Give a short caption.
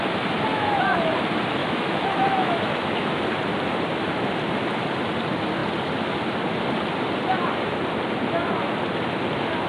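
Loud, steady rushing noise of flowing water, with a few faint short calls heard over it.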